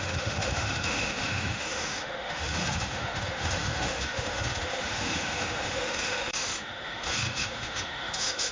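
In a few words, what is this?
wood lathe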